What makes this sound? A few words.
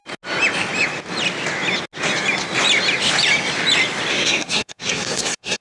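bird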